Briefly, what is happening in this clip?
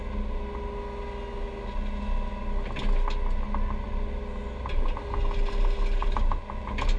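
Takeuchi TB235 mini excavator heard from inside its cab: the diesel engine runs steadily while the hydraulics work the boom and bucket, with a tone that comes and goes in spells as the levers are moved. Occasional clunks and knocks from the machine.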